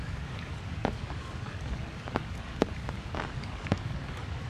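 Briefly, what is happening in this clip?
Steady rain falling on forest foliage, with irregular sharp drip-like clicks close by.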